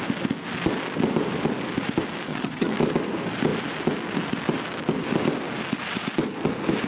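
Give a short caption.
Professional fireworks display: a dense, rapid stream of bangs and crackling.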